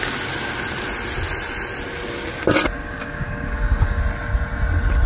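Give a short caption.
Chicken sizzling on the cooking plate of a portable tabletop grill, a steady hiss.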